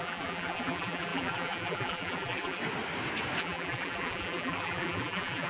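Steady, even rush of water tumbling over rocks in a stream at the foot of a waterfall, with a couple of faint clicks about halfway through.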